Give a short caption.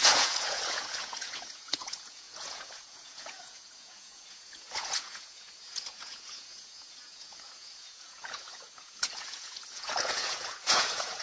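Shallow pond water splashing and sloshing as a woven bamboo plunge basket is pushed down and worked through it by hand. It comes in a few separate bursts.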